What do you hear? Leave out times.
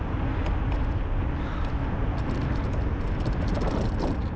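Steady wind rush on the microphone and tyre and road rumble from an electric bicycle riding along a paved bike path, with scattered light clicks throughout.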